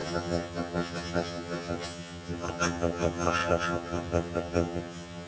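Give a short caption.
Metal scratcher scraping the latex coating off a paper scratch-off lottery ticket in quick short strokes.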